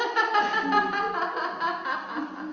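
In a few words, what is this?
laughter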